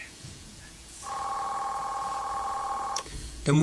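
A telephone ring tone: one steady, buzzing ring of about two seconds, starting about a second in.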